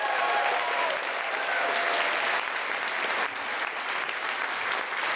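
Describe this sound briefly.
Audience applauding, a dense steady clapping.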